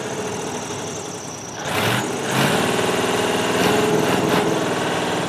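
Old V8 diesel truck engine driving a long-tail boat's propeller shaft, running steadily. It grows louder about one and a half seconds in and eases off toward the end.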